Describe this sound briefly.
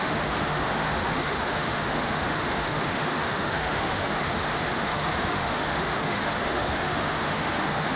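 Heavy rain pouring steadily on trees and grass, a dense, even hiss that holds at one level throughout.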